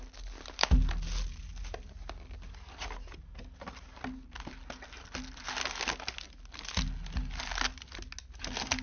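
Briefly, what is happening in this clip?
Plastic shrink wrap and foil trading-card packs crinkling and tearing as they are ripped open by hand, an irregular crackle throughout, with a few dull thumps of the box and packs against the table.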